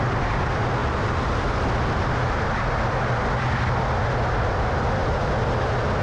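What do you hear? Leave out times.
Zipline trolley running fast along a steel cable: a steady, loud whirring rush of pulley wheels on the line, mixed with wind rushing over the microphone.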